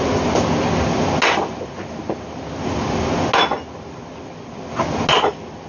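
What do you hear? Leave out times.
Sledgehammer striking steel wedges driven into an oak log to split it lengthwise.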